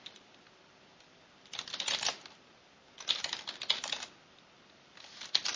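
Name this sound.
keyboard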